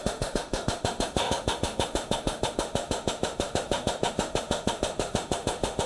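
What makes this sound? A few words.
diaphragm pump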